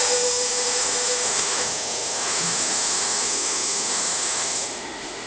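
Airbrush hissing steadily as it sprays thinned lacquer paint, cutting off sharply about five seconds in when the spraying stops.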